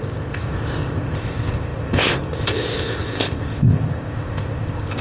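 A few short, crisp rustles and clicks from paper novelty banknotes being handled, the loudest about one and a half seconds in, over a steady low electrical hum.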